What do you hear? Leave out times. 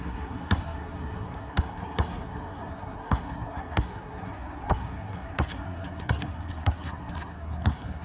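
A basketball dribbled on an asphalt court.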